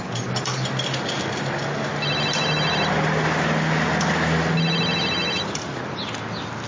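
Mobile phone ringing in short trilling bursts, about 2.1 s in, 4.5 s in and again near the end. Under it a van's engine and tyres pass by, loudest about 3.5 seconds in.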